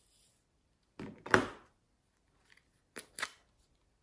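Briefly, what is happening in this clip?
Hard plastic toy and a plastic container being handled: scattered sharp clicks and taps.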